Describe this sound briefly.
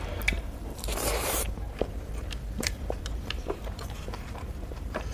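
Close-up chewing with wet mouth smacks and clicks, while fingers scrape and gather soft scrambled soy paneer and rice on a metal plate.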